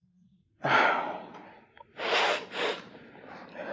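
A person sighs audibly about a second in, then takes two short, sharp breaths a little over two seconds in.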